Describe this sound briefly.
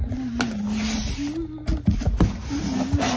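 Cardboard box flaps being folded shut, rustling, with four sharp knocks as they are pushed down, while a person hums a low wavering note.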